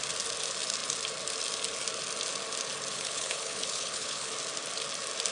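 Rice frying in oil in a nonstick frying pan: a steady sizzle with a few faint crackles.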